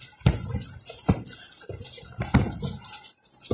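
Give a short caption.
Rain dripping.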